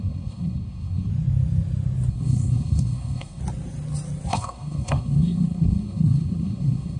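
A steady low rumble, with two short sharp clicks a little past halfway.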